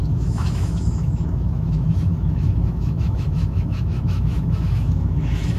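Steady low room hum, with a run of faint, quick rubbing strokes from about one and a half seconds in.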